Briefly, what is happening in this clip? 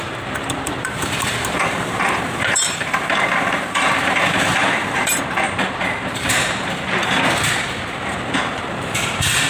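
Metal parts of a Kubota L2201 tractor's front axle hub clinking and knocking as they are handled and taken apart to get at the ball bearing and oil seal: short sharp clicks coming in irregular clusters, over a steady background hum.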